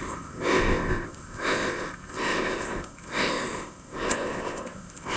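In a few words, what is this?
breathing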